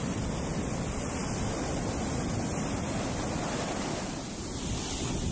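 Ocean surf breaking and washing up a sandy beach: a steady rush of water and foam, swelling a little near the end as a wave runs up the shore.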